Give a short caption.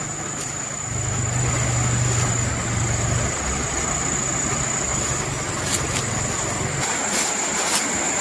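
Steady, high-pitched drone of insects, one unbroken tone, with a faint low hum under it for the first two-thirds.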